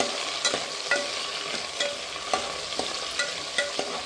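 Sliced onions frying in hot oil and ghee in a pot with a steady sizzle, stirred with a wooden spatula that knocks and scrapes against the pot about twice a second.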